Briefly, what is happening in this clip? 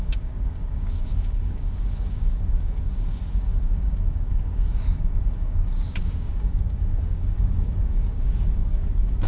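Car cabin noise while driving slowly: a steady low engine and road rumble.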